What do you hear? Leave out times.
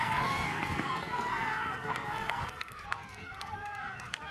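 Crowd of spectators shouting and cheering at a horse race, many voices at once.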